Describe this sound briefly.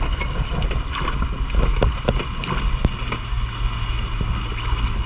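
River water rushing past a small drifting boat.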